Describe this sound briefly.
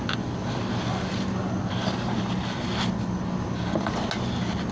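A few short scrapes and knocks as a clogged gutter with a sponge gutter guard is worked at by hand from a ladder, over a steady low hum.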